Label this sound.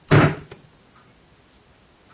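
mallet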